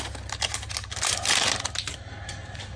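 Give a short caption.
Foil wrapper of a Magic.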